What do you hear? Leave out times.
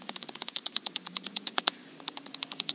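Knife chopping and carving into a sycamore stick being shaped into a bow-drill spindle.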